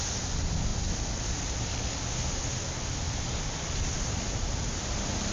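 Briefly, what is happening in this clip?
Steady low rumbling noise with a hiss over it, with no distinct events.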